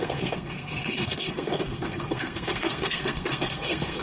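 Close-up eating sounds: a peeled boiled egg being bitten and chewed, with irregular small clicks and smacks of mouth and chopsticks against the china plate.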